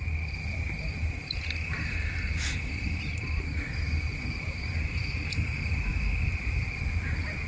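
Crickets trilling steadily in a high, unbroken note over a low rumble, with a few faint clicks.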